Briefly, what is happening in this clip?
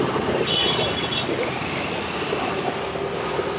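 Engine noise of a passing vehicle, an even noise with a faint steady hum that fades gradually.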